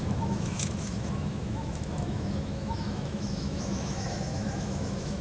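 Outdoor background: a steady low rumble with faint high chirping over it.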